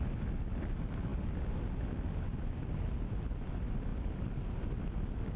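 Steady, loud wind buffeting on the microphone of a moving Honda ADV 160 scooter, with the scooter's running and road noise mixed underneath.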